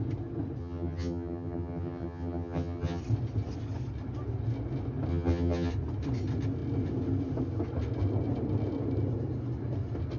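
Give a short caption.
Carriage of a miniature steam railway rolling along the track, a steady low rumble of wheels on rails with scattered sharp clicks and rattles.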